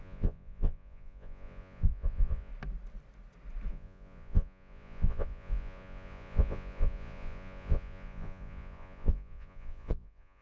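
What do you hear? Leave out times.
Downhill mountain bike running fast over a rough dirt and gravel track, heard from a rider-mounted camera: wind rumbles on the microphone, with frequent sharp knocks and rattles as the bike hits bumps and stones.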